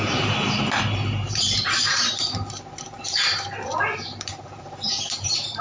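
Small handling clicks and rattles as a crimped wire terminal is fitted to a limit switch's screw terminal, with one sharp click about a second in. Birds chirp on and off in the background.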